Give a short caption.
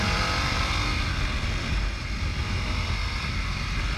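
Ducati Multistrada's V-twin engine under way, its revs climbing and dropping back several times with gear changes, over a steady rush of wind noise on the microphone.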